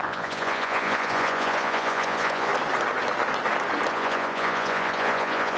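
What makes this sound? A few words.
audience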